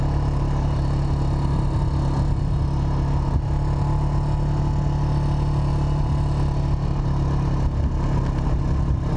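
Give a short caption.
Quad bike (four-wheeler) engine running steadily as it drives along the sand.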